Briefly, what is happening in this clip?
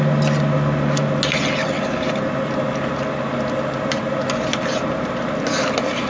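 Tomato chili stirred in a steel frying pan over a coal forge: scattered clicks and scrapes of the utensil against the pan over the simmering sauce, with a steady hum underneath.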